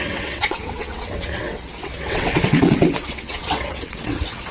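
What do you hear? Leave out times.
A group of pigs eating wet feed soaked in whey from a trough.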